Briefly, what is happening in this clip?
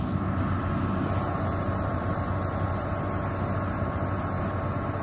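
Zoomlion ZTC700V truck crane's diesel engine running steadily.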